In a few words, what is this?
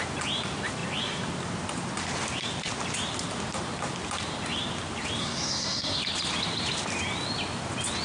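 songbird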